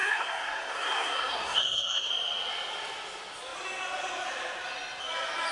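Many voices chattering in a large, echoing sports hall, with a single whistle blast about one and a half seconds in that lasts about a second, typical of a wrestling referee's whistle.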